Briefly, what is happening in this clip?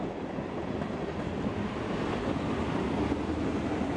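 Freight train cars (boxcars and tank cars) rolling past at speed, a steady loud rumble and rattle of wheels on rails.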